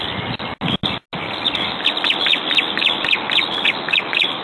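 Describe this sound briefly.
Outdoor birdsong of short, high chirps.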